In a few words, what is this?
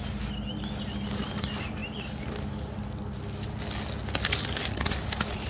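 grass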